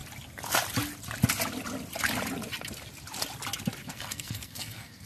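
Shallow muddy water sloshing and dribbling as hands grab fish from the mud and handle them in a water-filled aluminium pot, with irregular wet slaps and clicks.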